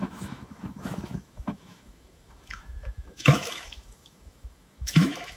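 Water splashing and dripping, with small wet handling sounds and two louder splashes about three and four and a half seconds in.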